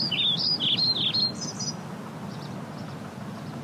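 Ruby-crowned kinglet singing: a quick run of repeated, rising-and-falling whistled phrases, ending about two seconds in with a few higher notes, over a steady low background hum.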